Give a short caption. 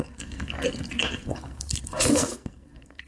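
Wet slurping of cream-sauce noodles.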